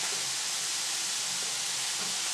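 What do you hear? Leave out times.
Onions and garlic sizzling steadily in olive oil in a frying pan on a gas hob, browning gently.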